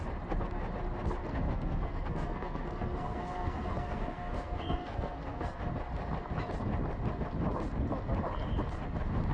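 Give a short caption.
Running footsteps heard from a head-mounted action camera as the wearer runs at speed, a steady rhythmic pounding over a rush of wind on the microphone.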